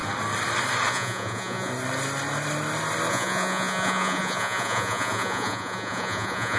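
Chevrolet Optra's engine revving hard as the car accelerates through a cone course. The pitch climbs steadily for about three seconds, then drops as the driver lifts off about four seconds in. Tyres hiss on the wet tarmac underneath.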